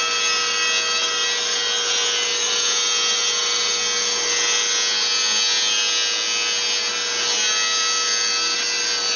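Festool compact table saw running and cutting through a wooden piece, making an angled cut at 20 degrees. A steady motor whine sits under the continuous hiss of the blade in the wood.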